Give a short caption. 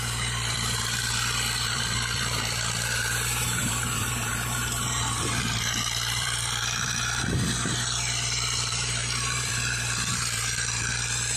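Fiat 480 tractor's three-cylinder diesel engine running steadily under load as it pulls a tine cultivator through the soil.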